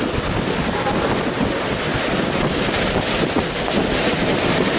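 Hurricane-force wind, about 130 mph, blowing rain, water and debris through a concrete corridor: a steady rush of wind noise buffeting the microphone. It is the back half of a category-four hurricane's eyewall passing after the eye.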